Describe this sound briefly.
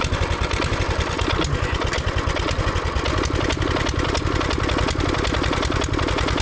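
Mini bike's small single-cylinder engine running steadily at idle, with an even, rapid firing beat.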